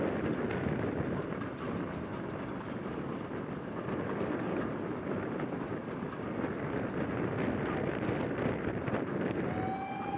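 Steam locomotive working a passenger train past at speed: a continuous rough exhaust chuff and the rumble of coaches on the rails, with wind on the microphone. A steady whistle note sounds near the end.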